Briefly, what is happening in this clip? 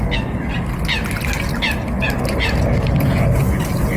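Mute swans and cygnets feeding at the water's edge: quick, irregular dabbling and splashing clicks of bills at the surface.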